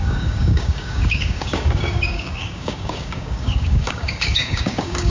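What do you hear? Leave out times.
Tennis rally on a hard court: sharp pops of racket strikes and ball bounces at irregular intervals, with short high squeaks between them.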